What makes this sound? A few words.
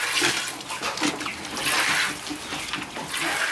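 hand milking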